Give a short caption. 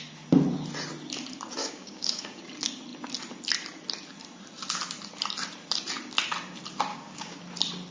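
Wet chewing and mouth clicks of a man eating khichdi and fried fish with his fingers, many short irregular smacks.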